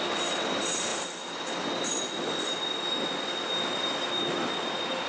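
Coaster bilevel passenger cars rolling past with a steady, high-pitched steel-wheel squeal over the rumble of wheels on rail, with short, higher shrieks in the first couple of seconds.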